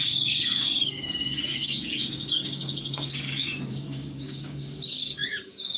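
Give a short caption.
Small cage birds chirping and twittering over and over.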